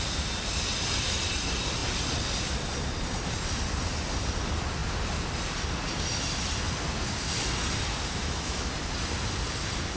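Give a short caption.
Freight train of auto rack cars rolling past at close range: a steady, loud rumble of steel wheels on the rails.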